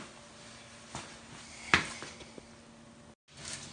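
A few faint, short knocks and clicks, the sharpest about two seconds in, with a brief dead dropout in the sound shortly before the end.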